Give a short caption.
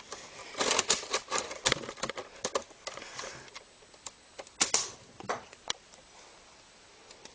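Plastic clicks and rattles of a Lego brick-built toy sniper rifle being handled and worked.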